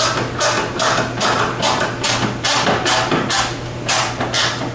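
A ratchet turning a screw into a car's wheel-well skirt, clicking in an even rhythm of about two to three clicks a second as it is worked back and forth.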